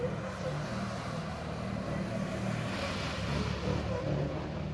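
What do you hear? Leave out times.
Scania 144's V8 turbo diesel held at high, steady revs through a long burnout, the rear tyres spinning and smoking on the tarmac.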